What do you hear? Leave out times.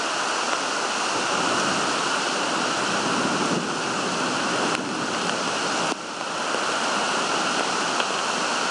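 Heavy downpour: a dense, steady hiss of pouring rain and running water, changing abruptly several times.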